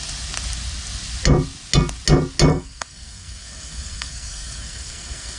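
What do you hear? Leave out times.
Food frying in butter in a cast-iron skillet, sizzling steadily, while a metal spoon stirs it with many sharp scraping clicks against the pan.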